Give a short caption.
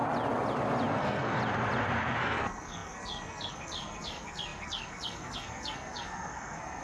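Northern cardinal singing.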